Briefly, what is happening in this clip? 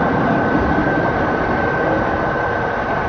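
Model Union Pacific diesel locomotives pulling a string of freight cars along the track: a steady rolling rumble of wheels and motors with a constant high-pitched tone.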